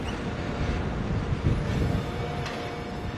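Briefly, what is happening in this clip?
Bombardier VLocity diesel multiple unit running through a station without stopping: diesel engines and wheels on rail, with a steady tone over the rumble, fading as the train draws away.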